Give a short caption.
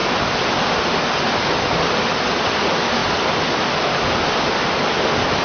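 Rain falling steadily: an even, unbroken hiss with no single drops standing out.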